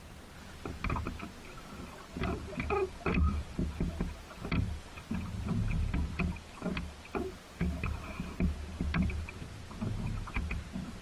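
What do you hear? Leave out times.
Water gurgling and slapping along the wooden hull of a small sailboat under way, over a low rumble of wind on the microphone, with many irregular sharp clicks and knocks.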